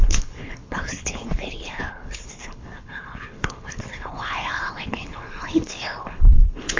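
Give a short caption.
A woman whispering close to the microphone, with small clicks throughout.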